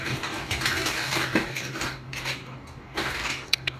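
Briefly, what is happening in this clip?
A hand rubbing and petting a dog's fur close to the microphone.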